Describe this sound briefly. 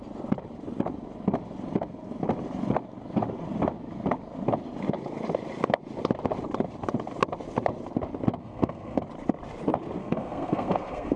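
Plastic alpine slide sled running down a concrete track: a steady rumbling scrape broken by frequent, irregular knocks and rattles as it jolts along.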